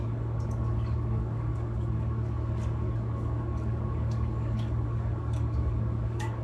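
Steady low hum of room background with a few faint, scattered clicks and taps.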